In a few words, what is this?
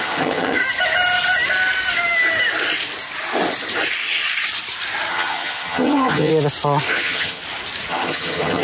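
hose spray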